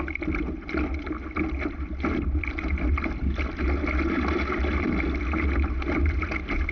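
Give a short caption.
Water rushing and splashing along a Laser sailing dinghy's hull under way, with wind buffeting the microphone as a steady low rumble.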